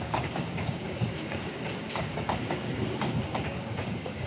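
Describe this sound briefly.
Loco-hauled passenger train of stainless-steel coaches rolling past at close range, a steady rumble with wheels clattering over the rail joints.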